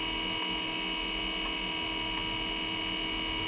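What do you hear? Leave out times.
Steady electrical hum and whine made of several fixed tones, high in pitch, unchanging throughout, picked up inside the stationary race truck's cabin.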